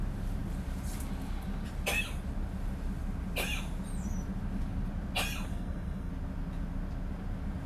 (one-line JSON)
{"title": "Mingzhi Rd., Taishan Dist. - Follow the visually impaired", "date": "2013-12-31 10:10:00", "description": "On the bus, Walking on the road, Walking through the elementary school, Traffic Sound, Zoom H6", "latitude": "25.04", "longitude": "121.42", "altitude": "19", "timezone": "Asia/Taipei"}